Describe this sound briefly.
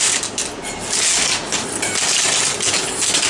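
Crisp oven-baked potato rings poured onto a parchment-lined plate: a rapid clatter of light, crunchy pieces landing on each other and on crackling parchment paper.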